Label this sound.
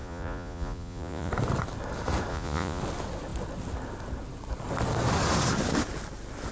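rustling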